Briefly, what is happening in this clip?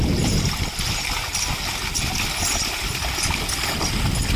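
Two bullocks' hooves squelching and splashing through the flooded mud of a paddy field while they haul a loaded cart, with water sloshing around the cart's wheels.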